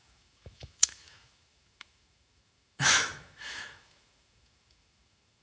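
A sharp click about a second in, then a man sighing heavily: one long breath out followed by a shorter, softer one.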